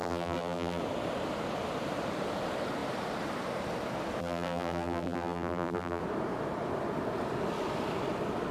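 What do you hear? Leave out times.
Sea surf: small waves breaking offshore and washing up over wet sand at the water's edge, a steady wash that swells a little now and then.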